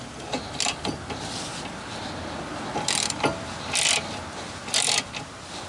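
Socket ratchet clicking in short runs as it is swung back and forth on a front brake caliper bolt. There are four runs roughly a second apart, starting about two and a half seconds in.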